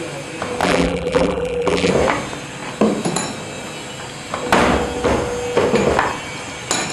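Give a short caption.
Automatic wire-straightening, cutting and bending machine for scaffolding G pins running in steady cycles.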